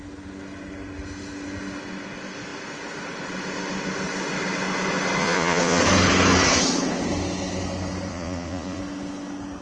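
An aircraft flying over, its engine drone building slowly to a peak about six or six and a half seconds in and then fading away, with steady low engine tones throughout.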